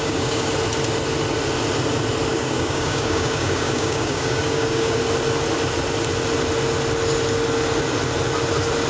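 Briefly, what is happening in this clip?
Steady cabin noise of a Boeing 737-700 on approach, heard over the wing: an even roar from its CFM56-7B engines and the airflow, with a steady hum running through it.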